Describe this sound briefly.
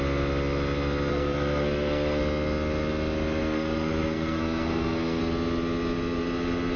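Lambretta scooter engine heard from onboard at road speed.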